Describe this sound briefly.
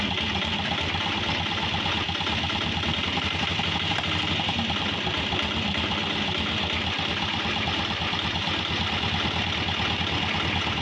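Engine-driven hydraulic log splitter running while its steel wedge is forced down through a large log.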